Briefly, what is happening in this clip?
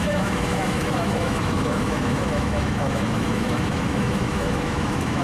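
Steady street and vehicle noise, with an engine running, and faint indistinct voices in the background.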